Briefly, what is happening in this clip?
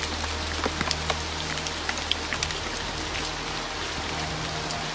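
Rain falling steadily, with scattered drops ticking close by and low held tones underneath.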